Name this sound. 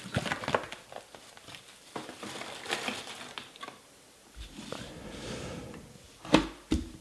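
shrink wrap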